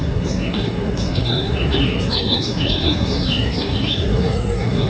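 Small birds chirping: many short, quick chirps that fall in pitch, coming several a second and overlapping, over a steady low hiss.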